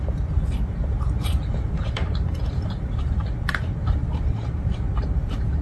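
Close-up chewing of a mouthful of noodles, with scattered short, sharp clicks as a fork goes into a plastic takeout bowl; the sharpest click comes about three and a half seconds in.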